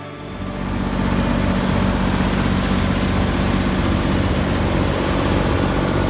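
Vintage tractor engines running at road speed, a grey Ferguson tractor passing close alongside; a steady, even engine beat that swells up over the first second.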